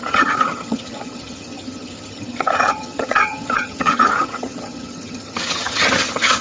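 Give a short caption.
A kitchen utensil clinking and scraping against cookware in irregular short bursts, some with a brief ringing tone.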